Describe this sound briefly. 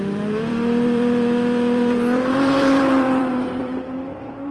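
Turbocharged Toyota 1JZ straight-six drag cars accelerating hard down the quarter mile, their engine notes climbing in pitch and stepping through gear changes over several runs that start and stop abruptly.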